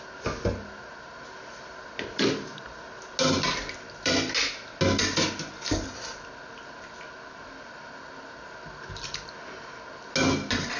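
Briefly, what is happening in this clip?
A metal ladle clanking and scraping against a stainless steel stockpot while vegetable stew is dished out onto a plate. There is a series of separate knocks.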